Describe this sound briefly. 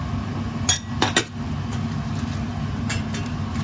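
A steady low hum with a ladle and utensils clinking now and then against a clay cooking pot.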